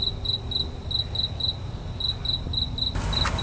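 Crickets chirping in an even train of about five short chirps a second, over a low, steady rumble.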